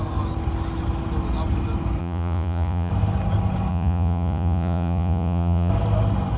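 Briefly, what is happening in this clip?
An engine running steadily, with voices in the background.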